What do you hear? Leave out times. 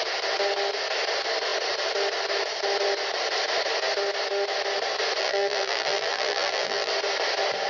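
P-SB11 spirit box sweeping through radio stations.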